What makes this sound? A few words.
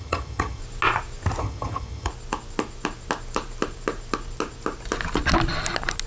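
snuff tin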